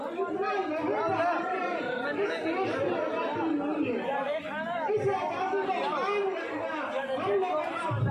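Many people talking at once: overlapping chatter of a gathered group, with no single clear voice.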